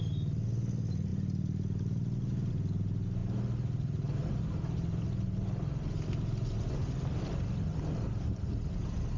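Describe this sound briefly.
Small motorcycle engine running steadily at low riding speed, heard from the rider's seat.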